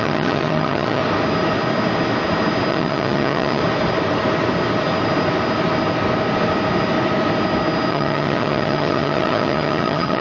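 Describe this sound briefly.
Tour helicopter in flight, heard from inside the cabin: a steady, dense engine-and-rotor noise with a few steady tones running through it.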